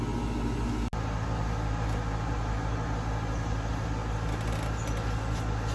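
Steady low hum of a running machine, with a brief dropout a little over half a second in.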